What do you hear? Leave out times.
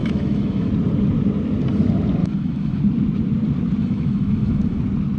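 Steady low rumble of wind buffeting the microphone, with scattered light clicks of a knife and fork against a plate as steak is cut.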